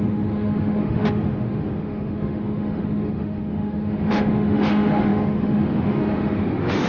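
Hydroelectric generating units running in a power station's machine hall: a loud, steady machine hum with one strong low tone over an even rushing noise, broken by a few brief clicks.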